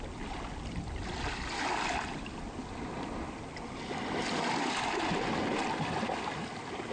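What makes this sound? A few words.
waves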